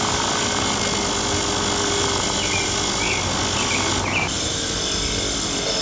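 Black Bull 6-inch bench grinder running, its wire wheel scouring rust off a steel Stillson pipe wrench pressed against it: a steady whir with a scratchy rasp. The texture shifts a little before the end as the wrench is moved to a new spot on the wheel.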